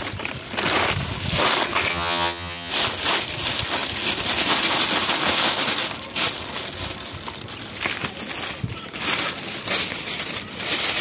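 Plastic bags crinkling and rustling in irregular handfuls as bran is shaken out of a plastic bag onto a plastic sack.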